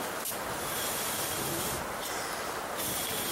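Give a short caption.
A person blowing long, steady breaths into a smouldering tinder bundle to coax a flint-and-steel ember into flame.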